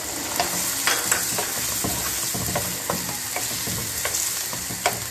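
Chickpeas and boiled potato cubes sizzling in oil in a kadai while a wooden spatula stirs them, with scattered short taps and scrapes of the spatula against the pan.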